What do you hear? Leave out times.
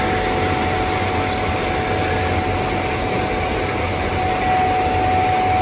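Steady rush of water from small cascades pouring into a rock pool, an even noise with no breaks, with a few faint held tones above it.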